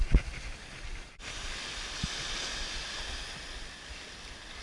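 Small surf washing up the beach, with wind buffeting the microphone in low thumps for the first second and a half, then a steady hiss of breaking wash.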